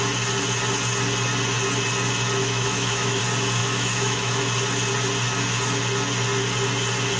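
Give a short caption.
KitchenAid Classic stand mixer running at a steady speed, its beater whipping a cream cheese mixture in the steel bowl: an even motor hum with no change.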